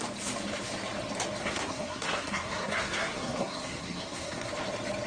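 Water running and trickling in a desktop delta flume tank, with irregular small splashes and drips over a faint steady hum.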